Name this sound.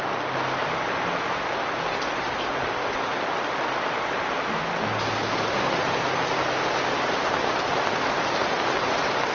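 rain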